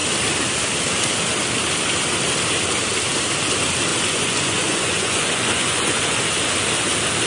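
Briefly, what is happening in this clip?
Floodwater pouring over a low concrete weir and churning in white water below it: a steady, unbroken rush of water.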